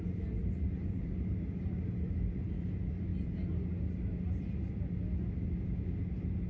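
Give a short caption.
Airliner cabin noise while taxiing: a steady engine drone with a constant low hum and a faint high whine over a low rumble, holding the same level throughout.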